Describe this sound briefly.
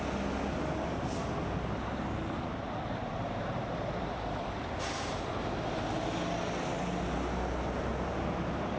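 Steady highway traffic and idling heavy-vehicle engines, with a low rumble that swells as vehicles pass.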